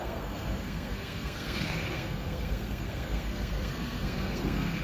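Steady low background rumble and hiss with no distinct events.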